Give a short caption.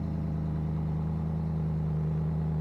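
Ford 289 V8 with a Comp Cams 270S solid-lifter cam idling steadily through Porter glasspack mufflers.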